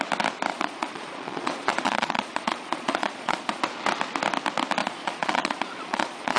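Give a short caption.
Fireworks display.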